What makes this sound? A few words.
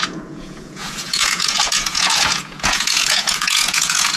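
toy guns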